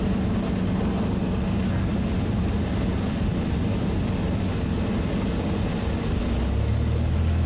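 A Cessna 172's four-cylinder Lycoming engine and propeller running steadily, heard inside the cabin. About six and a half seconds in, the engine note drops lower and grows slightly louder.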